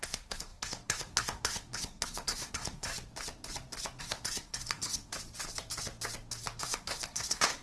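A tarot deck being shuffled by hand: a rapid run of soft card clicks and riffles, about six a second, with a louder snap near the end.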